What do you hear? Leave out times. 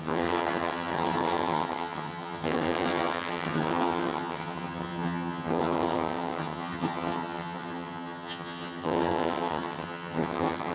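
Tennis rally on an indoor court.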